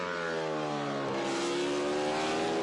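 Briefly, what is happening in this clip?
MotoGP racing motorcycle engine.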